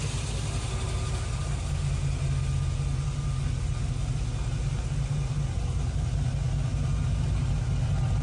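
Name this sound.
car engine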